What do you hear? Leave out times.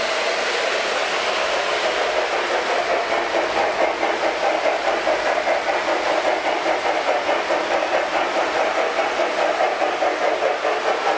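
Lionel O-gauge Norfolk & Western J-class 4-8-4 model steam locomotive running, its sound system giving a fast, regular steam chuff over the clatter of the model train's wheels on the three-rail track.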